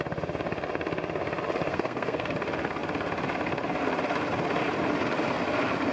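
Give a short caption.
Sikorsky S-92 search-and-rescue helicopter's rotors and twin turboshaft engines running close by, a dense rotor noise with a steady droning tone that grows slowly louder as it comes in.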